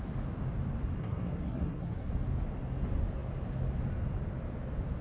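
Steady low engine rumble with a faint hum.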